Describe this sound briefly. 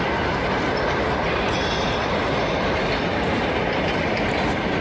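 Steady rumbling noise that holds an even level throughout.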